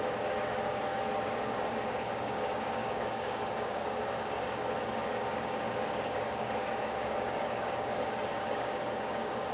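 Steady mechanical whirr and hum of a running film projector, even and unchanging, with a hiss underneath.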